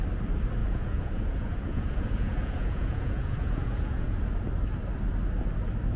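Steady outdoor noise with a heavy low rumble and no distinct events, of the kind heard on a city street walk: traffic and wind blending together.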